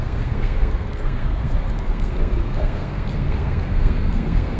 Xinbeitou Branch Line, Taipei - Walking beneath the track
Walking beneath the track, from MRT station, Traffic Sound, Motorcycle Sound, Trains traveling through, Clammy cloudy, Binaural recordings, Zoom H4n+ Soundman OKM II
Taipei City, Taiwan